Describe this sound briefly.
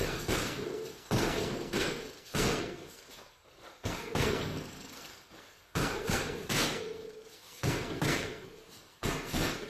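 Gloved punches smacking into a 3-in-1 wall-mounted heavy bag, in quick combinations of several hits with short pauses between them.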